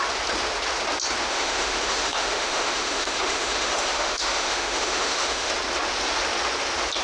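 Steady hiss of rain falling, with several sharp ticks scattered through it.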